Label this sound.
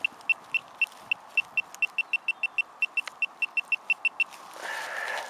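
pinpointer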